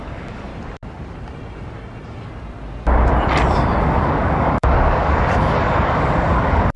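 Steady outdoor vehicle noise with a low rumble, stepping up sharply louder about two and a half seconds in and broken by a few abrupt momentary dropouts.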